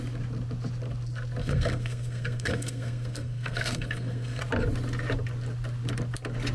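Scattered clicks and small rattles of plastic wire-harness connectors and a screwdriver being handled inside an air handler cabinet, over a steady low hum.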